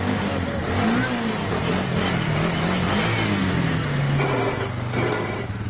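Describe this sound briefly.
Quad ATV engines revving up and down again and again as the quads ride along a street.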